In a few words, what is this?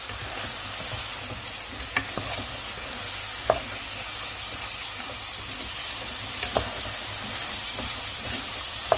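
frying beef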